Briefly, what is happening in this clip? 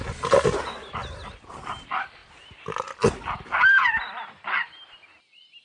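Leopard attacking prey.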